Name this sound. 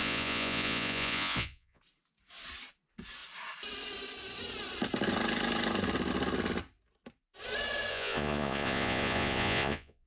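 cordless drill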